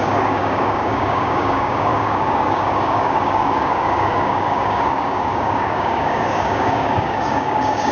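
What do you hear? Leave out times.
SMRT C151 metro train running through a tunnel, heard from inside the carriage: a steady rumble of wheels and motors with a whine that slowly falls in pitch as the train slows.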